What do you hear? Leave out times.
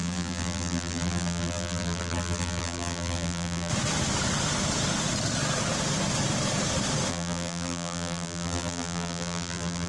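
A small engine running steadily.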